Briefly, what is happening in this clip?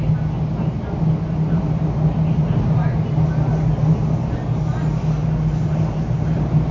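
Cabin noise of an MTR East Rail Line R-Train electric multiple unit running at speed: a steady low rumble of the train on the track.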